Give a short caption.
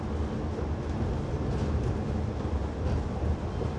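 City bus cabin noise while driving: a steady low engine and road rumble, with a few short knocks and rattles now and then.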